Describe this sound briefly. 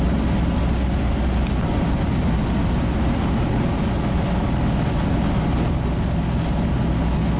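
1967 Ford Mustang Shelby GT500 'Eleanor' V8 engine held at high, steady revs while the car spins its rear tyres in donuts and a burnout.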